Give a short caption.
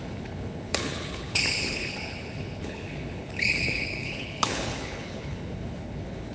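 Badminton rally: a shuttlecock struck back and forth by rackets, about five sharp hits at uneven intervals, each ringing out in the echo of a large hall. Short high squeaks of court shoes on the floor come between the hits.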